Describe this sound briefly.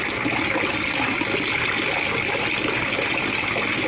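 Steady trickling and bubbling of water in a small fish pond.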